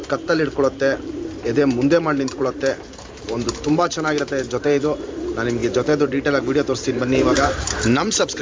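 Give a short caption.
Domestic pigeons cooing: low, rolling coos repeat one after another.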